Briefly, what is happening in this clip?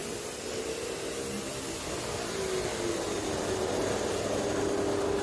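Ozito abrasive cut-off saw (drop saw) running and grinding through metal, a steady motor whine under a harsh grinding hiss.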